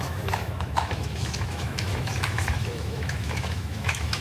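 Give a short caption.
Indoor arena ambience: a steady low hum, with a soft murmur of spectators and scattered small clicks and knocks.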